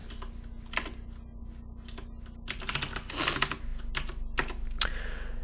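Computer keyboard keys clicking softly in irregular spurts as code is typed.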